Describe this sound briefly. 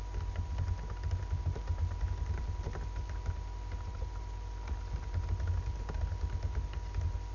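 Computer keyboard typing: a quick, irregular run of key clicks with dull thumps, over a faint steady electrical tone.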